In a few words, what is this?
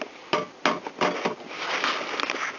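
cat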